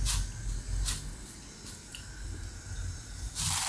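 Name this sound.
food pouring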